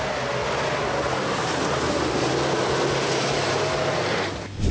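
4x4 pickup truck's engine working as it climbs a rocky off-road trail and drives close past, tyres rolling over stones and dirt. One sudden loud thump comes near the end.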